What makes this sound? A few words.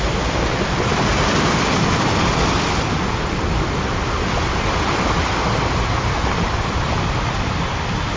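ocean waves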